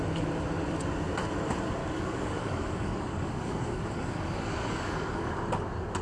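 Steady low rumble of street and traffic noise, with a few faint clicks.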